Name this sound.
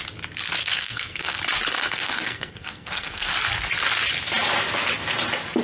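foil wrapper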